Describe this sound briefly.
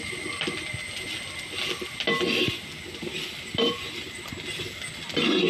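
Boiled jackfruit seeds being stirred in a pan of hot coconut oil and crushed dried chillies: a spoon scraping and knocking against the pan over a light sizzle.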